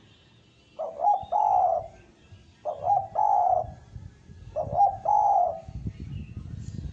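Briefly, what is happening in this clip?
Spotted dove (derkuku) cooing.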